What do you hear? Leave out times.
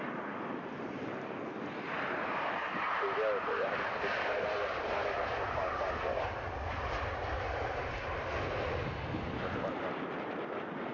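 Jet engine roar from a Boeing 737-800 rolling out on the runway just after touchdown.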